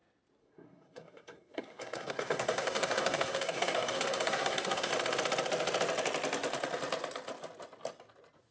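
Domestic sewing machine stitching a seam: it starts about one and a half seconds in, runs at a fast, even stitch for about six seconds, and slows to a stop. Cloth being rustled and handled before and after.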